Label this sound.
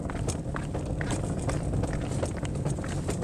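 footsteps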